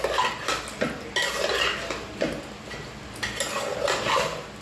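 A ladle stirring a thick curry in a metal pressure cooker, scraping and clinking against the pot in irregular strokes.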